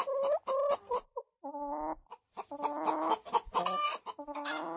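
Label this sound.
chicken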